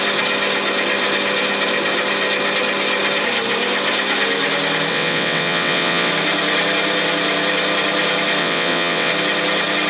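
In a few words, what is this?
metal lathe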